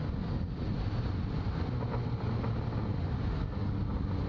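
Yamaha XJ6's inline-four engine running steadily at cruising speed, with wind rushing past the rider's camera.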